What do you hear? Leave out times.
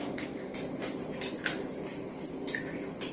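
Close-miked eating of rice and curry by hand: wet chewing, lip smacks and squelches from mouth and fingers, heard as many short sharp clicks scattered throughout, over a steady low hum.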